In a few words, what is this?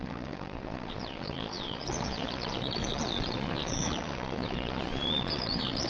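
bird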